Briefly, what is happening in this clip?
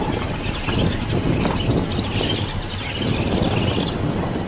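Birds chirping repeatedly over a steady outdoor background noise.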